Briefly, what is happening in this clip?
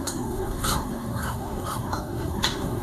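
Close-miked food handling: soft squishes, small clicks and rustles of lettuce and tomato being pressed back onto a cheeseburger.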